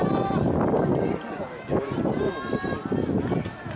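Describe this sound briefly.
Several voices calling out and shouting encouragement to the runners from the trackside, overlapping one another with no clear words.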